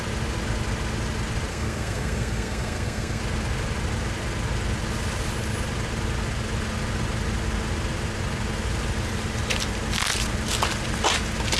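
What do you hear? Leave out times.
Car engine idling: a steady low rumble with a faint hum.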